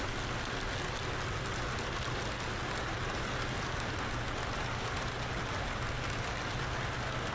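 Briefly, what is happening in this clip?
HO scale model freight cars rolling along the track: a steady rumble of wheels on rail with light scattered clicking.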